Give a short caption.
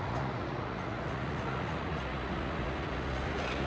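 Steady jet noise from a Boeing 747-400's four engines as it comes in to land and touches down in a crosswind.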